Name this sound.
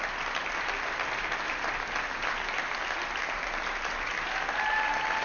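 audience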